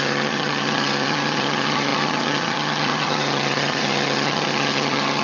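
Mud truck's engine held at high, steady revs while its spinning tires churn through a deep mud pit, slinging mud and water.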